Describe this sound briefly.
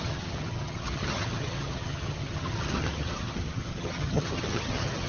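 Small sea waves washing and splashing against rock riprap, with wind buffeting the microphone as a low rumble.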